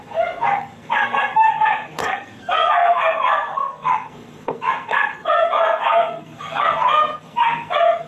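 A dog barking over and over, two to three short barks a second, with a short break about three and a half seconds in.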